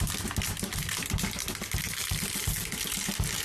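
Small clear plastic bag crinkling and crackling in the hands as it is worked open, a dense run of fine crackles, over a steady low beat.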